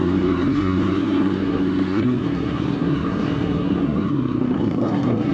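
Dirt bike engine running under throttle. Its pitch steps down about two seconds in, then dips and climbs again around five seconds.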